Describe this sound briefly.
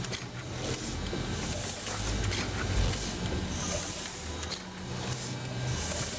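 Heidelberg T 10x15 windmill platen press running in a steady cycle while foil stamping, with a repeating mechanical clatter, clicks and puffs of air from each impression cycle.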